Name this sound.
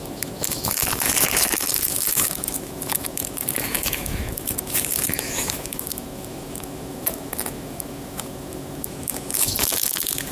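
candy wrapper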